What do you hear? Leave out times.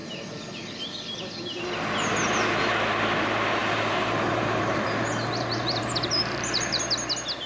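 Small birds singing and chirping throughout.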